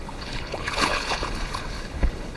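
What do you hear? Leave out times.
Pool water splashing and sloshing as an Australian Shepherd swims and climbs out of the pool.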